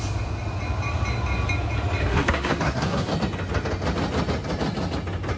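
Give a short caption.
Canadian National diesel freight train approaching and passing.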